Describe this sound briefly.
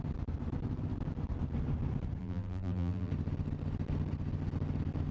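Cruiser motorcycle engine running at a steady road speed, heard from on the moving bike.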